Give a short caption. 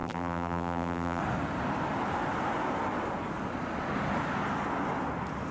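Steady city road traffic, with the engines and tyres of passing cars and trucks.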